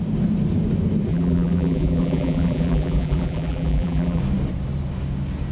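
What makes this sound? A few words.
traffic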